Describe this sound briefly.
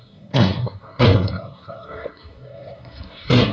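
Footsteps of a person walking over grassy ground.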